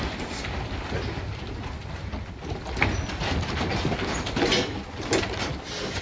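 Sheep milling in a pen on a shearing shed's slatted wooden floor: a steady rumble and clatter of hooves on the boards, with a few sharp knocks against the wooden pen rails.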